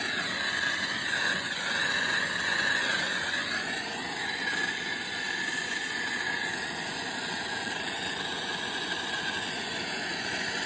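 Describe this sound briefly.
Handheld soldering torch burning with a steady flame hiss while it heats a copper pipe fitting so the solder melts into the joint.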